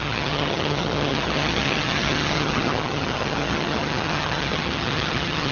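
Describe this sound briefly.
Rough, heavy surf breaking and washing in, mixed with strong wind buffeting the microphone: a steady, dense wash of noise with no single crash standing out.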